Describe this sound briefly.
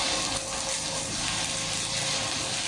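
Stick (SMAW) welding arc crackling and sizzling steadily while a bead is run on flat plate with a zigzag weave.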